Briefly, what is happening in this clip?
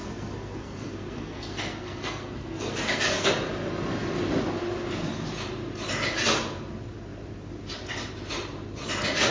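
Laundromat machine-room sound: a steady low hum with intermittent rustling and clattering as bed linen is loaded into commercial front-loading washers and the machine doors and controls are handled.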